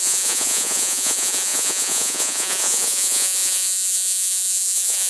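High-voltage arc from an oil-immersed X-ray transformer, fed at 40 volts from a variac through a ballast, crackling and hissing steadily. The lower part of the sound drops away about three seconds in while the high hiss goes on.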